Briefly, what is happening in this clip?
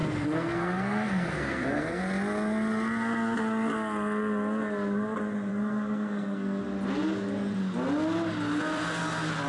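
BMW E36 3 Series rally car's engine revving hard on a lap of a dirt track, its pitch climbing and dropping again and again as it shifts and lifts for the corners.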